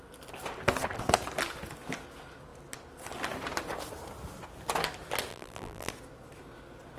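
Newspaper sheets rustling and crinkling in several short bursts as they are unfolded and laid out in layers on the floor.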